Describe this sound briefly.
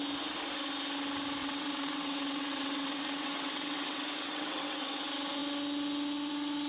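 A GB National ST 830 food processor's motor runs steadily with its slicing disc as carrots are pushed down the feed tube.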